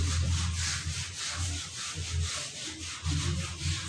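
Whiteboard eraser rubbed quickly back and forth across a whiteboard, wiping off marker writing: a continuous run of short scrubbing strokes, about four a second.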